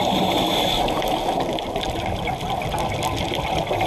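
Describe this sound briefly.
Scuba diver breathing through a regulator, heard underwater: slow breaths, each inhale a short high hiss and each exhale a long gurgling rush of bubbles, about four in all.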